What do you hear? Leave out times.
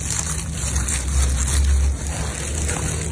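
Radish leaves rustling and crinkling as hands push through and handle the foliage, a crisp crackle that sounds almost like plastic.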